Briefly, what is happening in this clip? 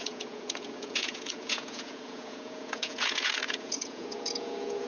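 Small metal parts of a brake-line flaring tool clinking and clicking as they are handled and fitted together: the clamp bar, yoke and adapters.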